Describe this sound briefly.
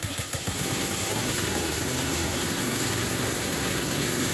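Eaton Viking snowblower's small engine starting on its first test run after a fuel shut-off and fuel-line repair.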